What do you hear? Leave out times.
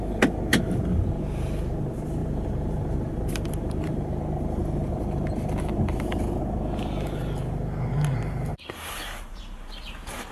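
Clicks and rattles.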